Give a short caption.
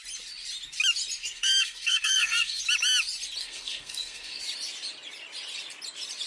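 Small birds chirping in a busy background chorus.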